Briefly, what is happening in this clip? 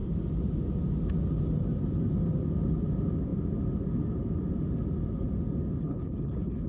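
Airbus A320 cabin noise while taxiing: a steady low rumble with a steady engine whine.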